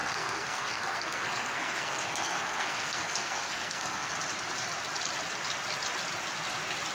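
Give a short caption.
Steady rain falling: a continuous hiss with scattered ticks of drops hitting wet surfaces.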